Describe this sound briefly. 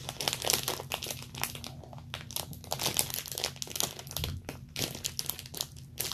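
Packaging being handled and packing tape pulled off by hand: a steady run of irregular crinkling and crackling.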